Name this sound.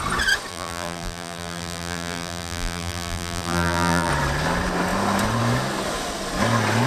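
car engine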